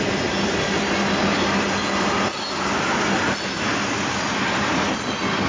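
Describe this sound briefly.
Freight train cars, mostly tank cars, rolling past close by: a steady rattle and rumble of steel wheels on the rails, with high-pitched wheel squeal now and then.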